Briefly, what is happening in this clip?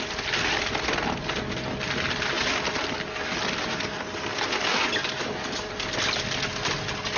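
Twin-shaft industrial shredder tearing apart household appliances: a steady machine hum under continuous crunching and cracking of sheet metal and plastic.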